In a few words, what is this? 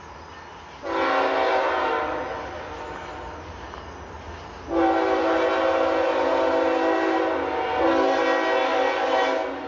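train horn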